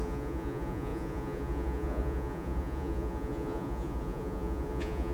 the city, the country & me: april 19, 2011
19 April 2011, ~01:00